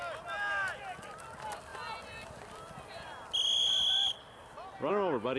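Sideline spectators shouting and calling out during a youth football play. About three and a half seconds in, a referee's whistle gives one loud, steady blast of just under a second, blowing the play dead after the tackle. A loud shout from a nearby voice follows just before the end.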